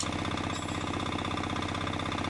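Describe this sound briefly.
Small engine-driven water pump running steadily, feeding water to a well-drilling rig.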